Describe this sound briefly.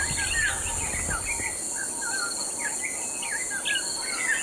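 Wild natural ambience: many birds chirping and calling over a steady high-pitched insect drone.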